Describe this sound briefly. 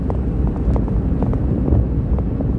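Steady road and engine noise of a moving car heard from inside the cabin, with wind from open windows buffeting the microphone.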